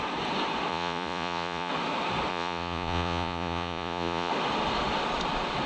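Sea surf washing in over a rocky shore: a steady rush of waves, with wind gusting on the microphone.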